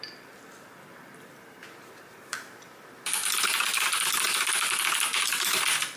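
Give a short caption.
A fork clinking and scraping in an aluminium foil dessert tray, in scattered light taps.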